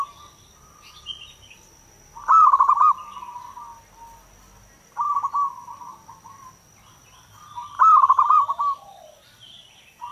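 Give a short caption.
Zebra dove (perkutut) cooing.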